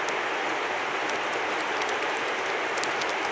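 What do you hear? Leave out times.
River running steadily: an even rushing of water, with many tiny ticks flecking it in the high range.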